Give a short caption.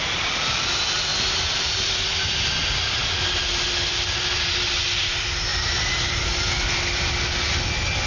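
Boeing 757-200F freighter's twin turbofan engines whining at low thrust.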